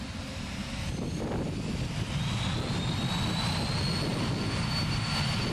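The twin turbofan engines of a Cessna Citation CJ2+ spooling up to takeoff thrust. They grow steadily louder, with a deep rush of jet exhaust and a high whine that climbs in pitch from a couple of seconds in.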